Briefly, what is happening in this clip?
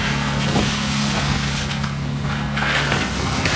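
Heavy construction machinery engine running steadily, its pitch shifting a couple of times.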